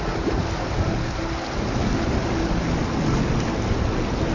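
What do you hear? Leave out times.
Steady, loud rush of fast-flowing stream water over rocks.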